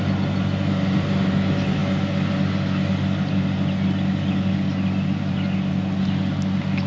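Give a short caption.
John Deere 8245R tractor working under load while driving a Claas Disco triple disc mower through hay: a steady engine drone mixed with the whir of the spinning mower discs.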